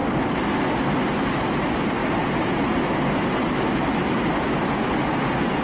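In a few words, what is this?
train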